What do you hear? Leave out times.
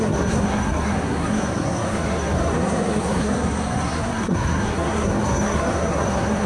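Spring Break giant pendulum fairground ride running empty on a test run: a steady low machine hum and drone from its drive.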